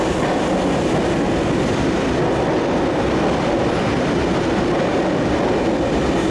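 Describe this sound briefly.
Double-deck electric suburban train running past the platform as it pulls away, a steady noise of wheels on rails.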